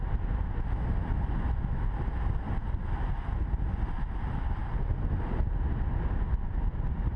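Wind rushing over a helmet camera's microphone while riding a road bike: a steady, loud rumbling noise with no breaks.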